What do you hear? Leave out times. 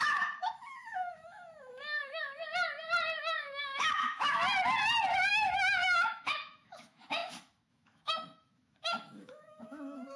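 Papillons and a shih tzu 'talking' to each other.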